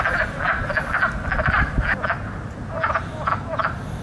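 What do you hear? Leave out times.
A chorus of wood frogs croaking: many short croaks overlapping in a dense, continuous stream.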